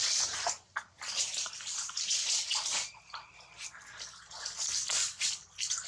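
Dry leaf litter rustling and crackling in short, irregular bursts, with a louder, fuller rustle near the end.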